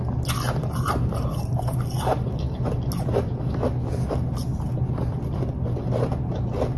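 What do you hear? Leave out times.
Close-miked mouth crunching and chewing of refrozen powdery snow ice.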